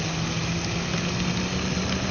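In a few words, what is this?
engine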